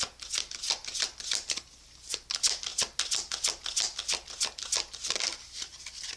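A tarot deck being shuffled by hand: a quick run of soft card flicks and slaps, several a second, which stops near the end.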